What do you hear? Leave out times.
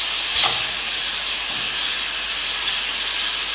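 Automatic jar filling and capping machine running.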